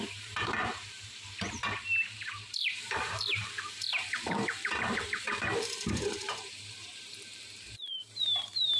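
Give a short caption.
A metal spatula knocking and scraping against a cooking pot as mutton masala is stirred and fried in oil, with a sizzle underneath.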